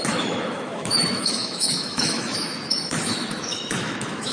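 A basketball bouncing on a gym court, with irregular sharp knocks and short high-pitched sneaker squeaks from players moving on the floor.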